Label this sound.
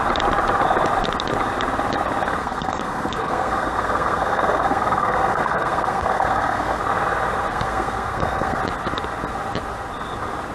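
ambient noise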